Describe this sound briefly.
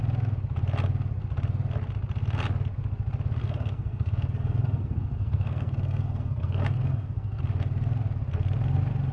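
Yamaha Mio scooter's single-cylinder four-stroke engine idling steadily, with a light click now and then.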